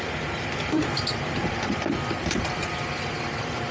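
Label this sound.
outboard engine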